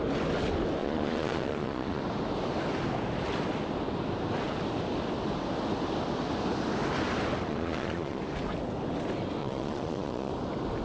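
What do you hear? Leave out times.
Ocean surf breaking and washing up the beach, with wind buffeting the microphone.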